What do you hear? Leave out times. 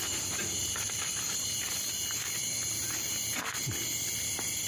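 Night insects, crickets among them, trilling steadily.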